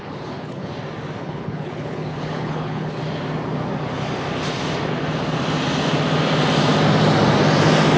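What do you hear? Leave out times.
Coal train passing close behind a pair of 90 class diesel-electric locomotives. The locomotives' engine hum and rush grow louder and peak as they go by.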